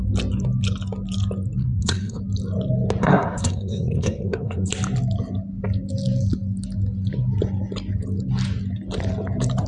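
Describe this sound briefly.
Close-miked chewing of a rice-and-curry meal: wet mouth clicks and smacks scattered irregularly throughout, over a steady low hum.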